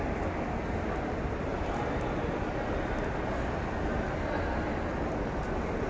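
Steady, indistinct crowd noise from many pilgrims walking through a large marble hall, with a heavy low rumble underneath.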